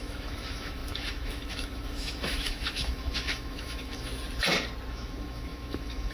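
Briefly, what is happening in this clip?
Boxer puppy and a long-haired small dog play-wrestling.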